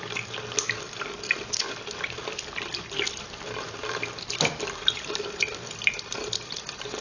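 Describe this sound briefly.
A thin stream of tap water runs steadily into a white sink basin, broken by frequent irregular small splashes and clicks as a cat laps at the falling stream.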